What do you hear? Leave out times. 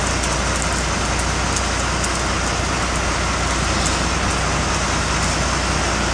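Steady low rumble of a stationary truck's engine idling.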